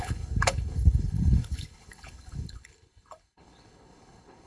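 A carp thrashing in a landing net at the water's surface, with loud splashing and slapping of water that dies away about two seconds in.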